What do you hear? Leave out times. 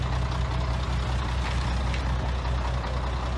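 Heavy diesel engine of construction machinery running steadily.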